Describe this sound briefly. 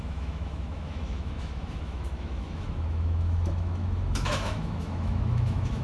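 Diesel railcar's engine running as the train pulls away and gathers speed.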